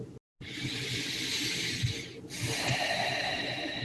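Slow, deep breathing of a person meditating close to a microphone: two long breaths with a short break between them. There is a single faint click about two seconds in.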